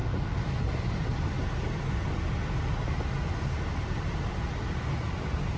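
Car cabin noise while driving slowly: a steady low rumble of engine and tyres with an even hiss above it.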